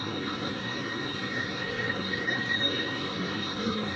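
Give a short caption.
Electric food processor motor running steadily as it mixes cake batter, a constant hum with a high whine.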